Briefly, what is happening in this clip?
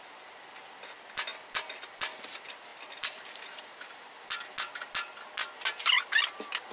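Wooden frame pieces knocking and clicking against each other and the table saw's metal top as they are handled and fitted together, in sharp single knocks and quick clusters.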